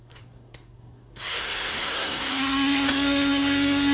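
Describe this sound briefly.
Toy R/C blaster mech's electric firing mechanism whirring in long bursts as it shoots foam rounds.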